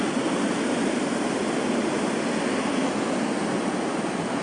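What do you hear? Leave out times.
Steady rushing roar of muddy floodwater pouring over a cliff as a waterfall.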